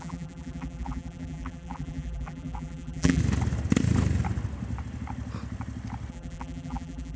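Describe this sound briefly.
Yamaha MT-03 with a Takkoni aftermarket end silencer, run without its dB-eater insert, idling with a steady low beat and small regular pulses.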